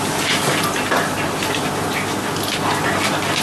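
Light, irregular clicking of pet claws on a vinyl floor as a cat and a dog walk about; faint, uneven taps a fraction of a second apart.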